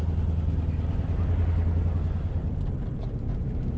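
Dodge pickup truck's engine running as it drives, heard from inside the cab as a deep, steady drone. About two and a half seconds in the deepest part of the drone eases off and a slightly higher hum carries on.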